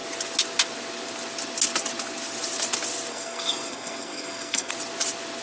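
A few sharp clicks and snips of hand tools, the loudest about one and a half seconds in, as wire cutters work through a hydraulic brake hose. A steady faint hum runs underneath.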